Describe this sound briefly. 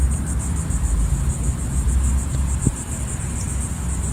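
Insects droning steadily in a high-pitched, finely pulsing buzz, with a low rumble underneath.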